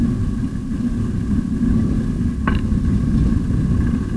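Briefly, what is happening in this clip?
Low rumble of wind and tyre noise picked up by a bike-mounted camera while riding a bicycle along a paved path.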